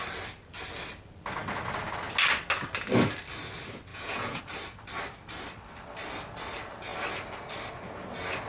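Aerosol spray-paint can hissing in short on-and-off bursts as it is sprayed onto a grill, with a couple of knocks about two and a half to three seconds in.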